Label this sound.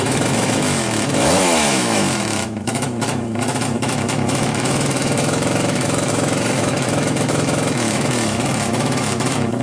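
motorcycle engine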